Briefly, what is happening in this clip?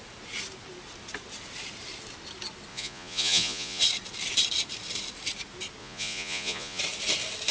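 Dry floral foam block scraping and rustling against the rim of a terracotta pot as it is handled and pushed down into it.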